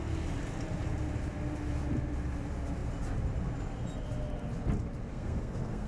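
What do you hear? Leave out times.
Cabin noise of a JR West 113 series electric train under way: a steady rumble of wheels on rail and running gear.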